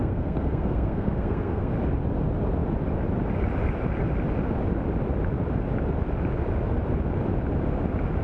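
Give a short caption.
Steady rushing wind noise on a helmet-mounted microphone whose lost windsock has been replaced with a makeshift piece of ShamWow, over the engine and road noise of a Honda ST1300 motorcycle cruising at road speed.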